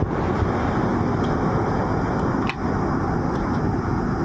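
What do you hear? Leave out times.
A steady, loud rushing noise with a low rumble underneath, and a few faint clicks of a computer mouse scattered through it.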